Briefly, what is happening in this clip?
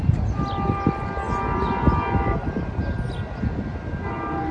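Horn of the approaching Amtrak Wolverine train, still out of sight, a chord of several steady tones.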